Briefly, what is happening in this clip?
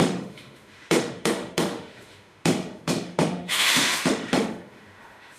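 Rubber mallet tapping a large ceramic floor tile down into its mortar bed to set it level.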